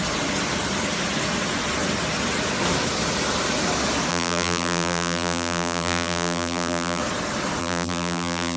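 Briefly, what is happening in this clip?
Automatic carpet washing machine running: a steady, even mechanical noise that holds its level throughout.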